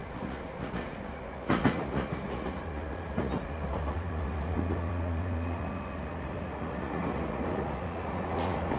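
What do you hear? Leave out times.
Running sound of a JR 209 series electric train from inside a motor car above its MT68 traction motors: the motor whine climbs slowly in pitch as the train gathers speed.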